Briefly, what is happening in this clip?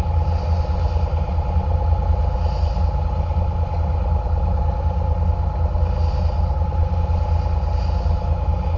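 Catamaran cruiser's engines running steadily under way.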